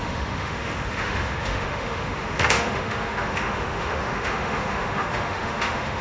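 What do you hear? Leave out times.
Boat of a water-channel ride moving along its fibreglass trough.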